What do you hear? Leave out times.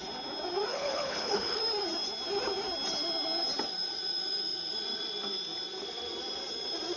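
RC rock crawler's electric motor and geared drivetrain whining under load as it crawls over rocks. The pitch wavers up and down with the throttle.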